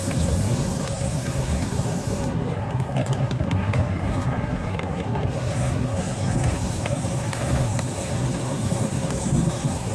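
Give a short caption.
Rust-Oleum aerosol spray paint can hissing as paint is sprayed onto a steel T-post.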